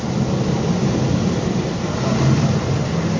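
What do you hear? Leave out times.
Thunderbird limited express electric train pulling out of the station, its motors and wheels running as a steady rumble that eases slightly as it draws away.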